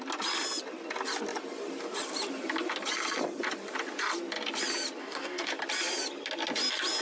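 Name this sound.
cordless drill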